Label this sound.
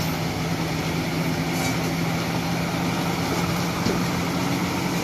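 truck engine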